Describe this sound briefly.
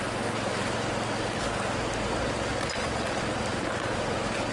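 Worms frying in a metal pan over a wood fire: a steady sizzle.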